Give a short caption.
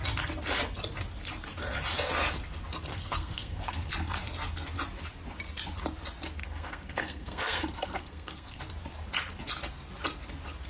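Close-miked eating sounds: wet chewing and lip smacking in short, frequent clicks.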